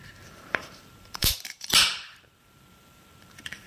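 Pull tab of a one-pint aluminium beer can being cracked open: a sharp click, then about half a second later a short hiss of escaping gas that dies away quickly. The can vents without gushing.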